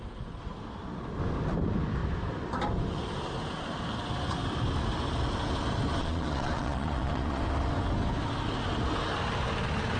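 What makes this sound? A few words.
car engine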